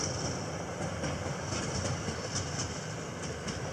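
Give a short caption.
JR Hokkaido 721 series and 731 series electric multiple-unit train running past, a steady rumble of wheels on rail with repeated clacks as the wheels cross rail joints.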